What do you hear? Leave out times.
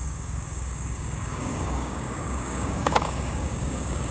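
Road traffic.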